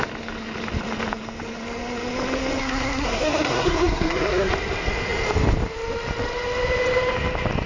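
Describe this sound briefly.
Electric go-kart with dual 48-volt, 1000-watt motors driving under power.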